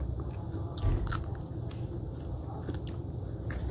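Close-up eating sounds: biting and chewing roast chicken, with scattered small clicks and rustles as fingers pick food off a plastic sheet, and a dull bump about a second in. A steady low hum runs underneath.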